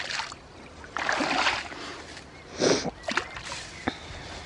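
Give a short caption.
Shallow lake water splashing and sloshing in several short bursts.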